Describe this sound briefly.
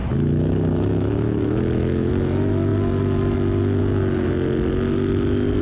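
Racing ride-on lawn mower's engine heard from the driver's seat, running hard, its pitch rising and falling again and again as the throttle is opened and eased around the dirt track.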